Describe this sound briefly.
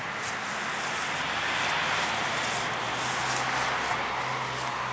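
Road traffic.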